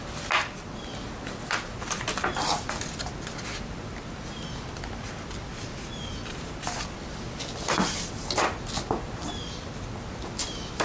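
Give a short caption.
A glue stick rubbed along the edge of a sheet of craft paper, and the paper handled and pressed flat.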